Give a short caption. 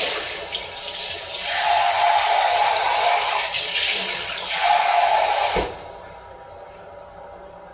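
Kitchen sink faucet running warm water.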